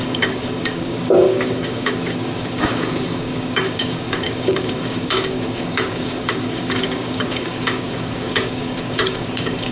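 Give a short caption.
Small metal parts clicking and tapping irregularly as a carburetor and its mounting hardware are worked onto a small Tecumseh 10 HP engine by hand.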